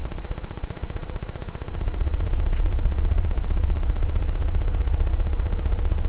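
Steady low hum and background noise of the recording, with a couple of faint clicks.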